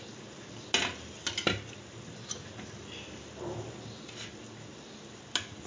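Steel spoon clinking and scraping against a stainless steel bowl as syrup-soaked samosas are lifted out: sharp clinks at uneven intervals, a cluster about one and a half seconds in and more near the end, over a steady faint hiss.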